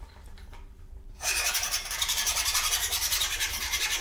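Hand-tool rasping on a brass tube clamped in a steel bench vise: a steady, fine scraping that starts about one and a half seconds in.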